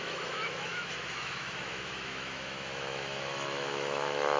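North American SNJ-5 Texan's Pratt & Whitney R-1340 radial engine and propeller droning overhead during an aerobatic pass, the pitch sliding as it swells to its loudest near the end.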